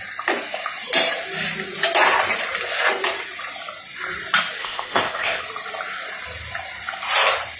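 A ladle stirring a thin curry in a pressure cooker pot, sloshing the liquid and scraping and knocking sharply against the pot's metal side several times. The stirring cuts off suddenly near the end, leaving a faint steady tone.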